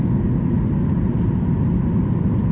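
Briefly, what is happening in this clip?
Steady in-flight cabin noise of a Boeing 737-800 heard from a window seat over the wing: a low rumble of airflow and CFM56-7B turbofan engines, with a thin steady whine above it.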